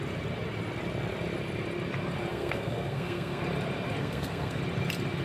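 Steady low engine hum with a faint high steady whine above it, and a single small click about two and a half seconds in.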